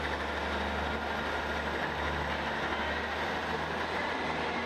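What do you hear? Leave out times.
East Midlands Railway Class 158 diesel multiple unit's underfloor diesel engines running, a steady low throb.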